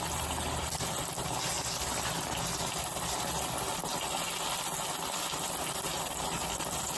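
Ham and egg sizzling in oil in a frying pan: a steady hiss, with a few faint ticks of a metal spatula in the pan.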